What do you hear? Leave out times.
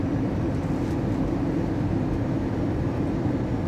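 Cabin noise inside an Airbus A320 airliner on descent: the steady drone of engines and airflow, with faint steady tones above it.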